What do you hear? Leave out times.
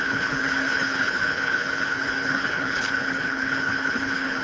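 Jet ski engine running at speed with water rushing past the hull.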